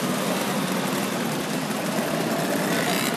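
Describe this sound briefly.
Many Vespa scooter engines running together as a stream of scooters rides past, a dense, steady buzz of small engines.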